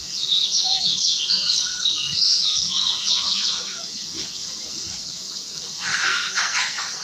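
Small birds chirping, a quick run of high twittering notes lasting about three seconds. Near the end comes a second, lower flurry of chirps and scratchy sounds.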